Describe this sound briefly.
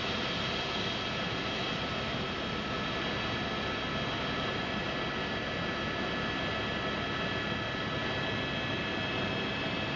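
Helicopter in flight, heard from inside the cabin: a steady engine whine with several high, even tones over a constant rush of rotor and engine noise.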